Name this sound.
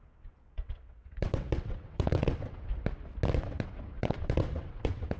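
fireworks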